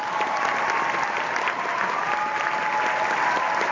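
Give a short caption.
Concert-hall audience applauding, a dense steady clapping.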